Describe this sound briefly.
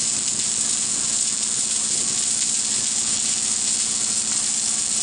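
Submerged arc welding equipment running on a pipe joint.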